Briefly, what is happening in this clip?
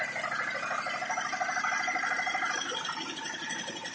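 Dongfeng single-cylinder diesel engine running a belt-driven 20 kW generator head, with a fast, even firing beat.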